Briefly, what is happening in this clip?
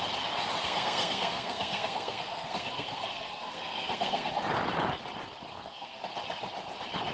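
Indian Railways WAP-4 electric locomotive sounding its horn in several long blasts.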